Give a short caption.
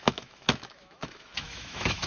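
Boots crunching on packed snow and sharp knocks and thunks of snowboard gear being handled at an open car hatchback.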